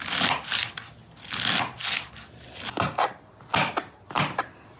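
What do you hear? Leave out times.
Kitchen knife slicing green onions on a bamboo cutting board.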